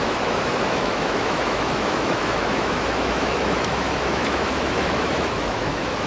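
Steady, even outdoor rushing noise, with no distinct events apart from a couple of faint high ticks about halfway through.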